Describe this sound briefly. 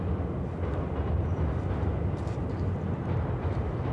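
Steady low rumble of a passing commuter train on the transit line beside the cemetery.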